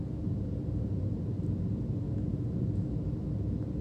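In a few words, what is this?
background noise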